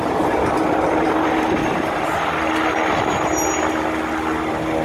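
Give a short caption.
Eurocopter Tiger attack helicopter running.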